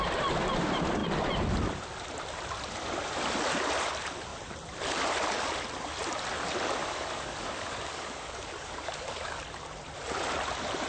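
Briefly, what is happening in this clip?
Sea surf washing over coastal rocks, swelling and easing in surges.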